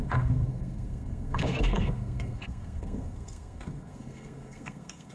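Clunks, knocks and scrapes of a plastic propeller wrench being fitted onto an outboard's prop nut while the propeller is handled, loudest about one and a half seconds in, then thinning to a few light clicks.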